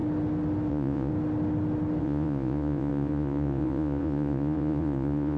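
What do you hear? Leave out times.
Inside the cabin of a McLaren MP4-12C, its twin-turbo V8 holds a steady drone at very high constant speed, mixed with road and wind noise. The pitch creeps slightly upward as the car keeps gaining speed.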